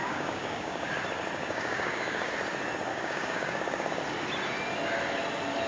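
Outdoor background noise: a steady hum of distant engines with a fine rapid pulsing, and a couple of steady tones coming in near the end, with a few faint, short bird chirps over it.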